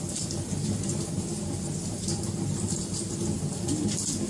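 Wood fire crackling: sharp pops several times over a steady low rumble of burning.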